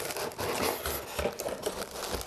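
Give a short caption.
Cardboard and plastic wrapping rustling and crackling as hands work inside a box, with many small knocks and clicks.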